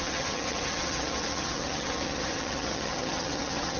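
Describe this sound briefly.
Steady hum of running industrial machinery in a machine shop, holding several constant tones over a noisy whir.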